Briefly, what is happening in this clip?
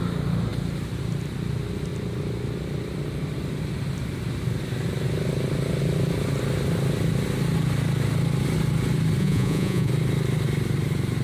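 Motor vehicle traffic.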